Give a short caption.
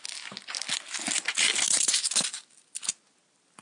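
A toy train's cardboard box being opened by hand: flaps pulled open and paper or tape tearing, with rustling and crinkling of packaging. It comes in bursts with scattered small clicks.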